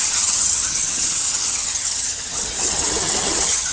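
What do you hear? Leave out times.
High-pressure water spraying from the gun of a Harbor Freight paint sprayer used as a rinser, a steady hiss as it washes down a painted truck door panel.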